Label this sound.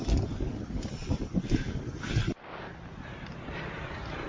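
wind noise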